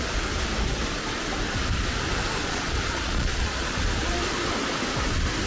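Steady rushing of white water in a mountain stream as it cascades over rock ledges below a waterfall.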